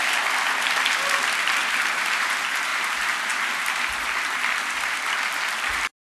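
Large audience applauding steadily, cut off abruptly about five and a half seconds in.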